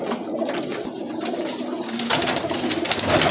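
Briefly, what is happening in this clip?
Domestic pigeons cooing steadily.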